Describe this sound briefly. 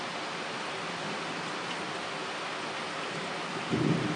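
Torrential typhoon rain pouring in a steady hiss.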